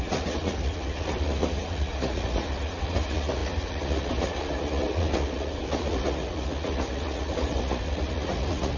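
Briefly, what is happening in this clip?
Model train running past on elevated track, its wheels clicking irregularly over the rail joints above a steady low rumble.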